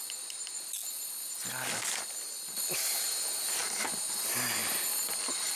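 Chorus of night insects, a steady high-pitched shrilling, broken by a few sharp clicks and a couple of brief low voice murmurs.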